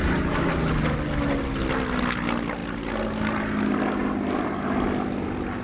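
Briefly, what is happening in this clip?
Hawker Hurricane's Rolls-Royce Merlin V12 piston engine and propeller running loud as the fighter passes overhead.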